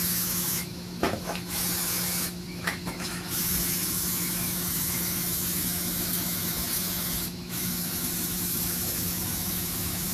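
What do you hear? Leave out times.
WD-40 aerosol can spraying oil onto bare cast-iron cylinder bores to keep off rust.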